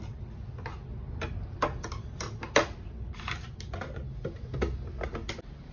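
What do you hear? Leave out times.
Sharp clicks and knocks of a metal spoon against a plastic food container and a ceramic bowl, and the container being handled and moved.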